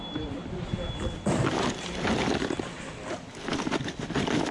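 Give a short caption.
Small plastic odds and ends (pens, tubes, trinkets) rattling and clattering in a clear plastic storage tote as it is handled and rummaged through with a gloved hand, in several separate bursts.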